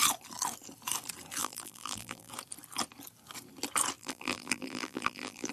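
Close-miked chewing of a small deep-fried chicken nugget: a quick, uneven run of sharp crackles and wet mouth smacks.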